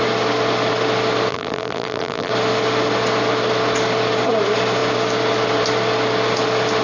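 Steady room tone: an even hiss and low hum with a faint steady tone, broken by a few light clicks and a brief faint murmur about four and a half seconds in.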